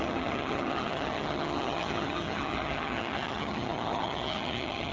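Württemberg T3 steam tank locomotive working a train away into the distance, its exhaust steam and running noise slowly fading.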